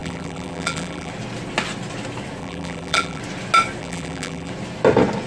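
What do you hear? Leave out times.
Metal slotted spoon clinking and scraping against a metal sheet pan while scooping up roasted vegetables.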